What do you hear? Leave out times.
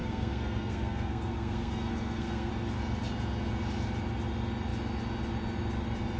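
Interior of an Iveco Urbanway 12 GNV compressed-natural-gas city bus, its engine humming steadily at idle.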